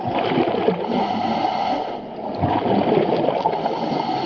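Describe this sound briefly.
Scuba diver's regulator breathing underwater.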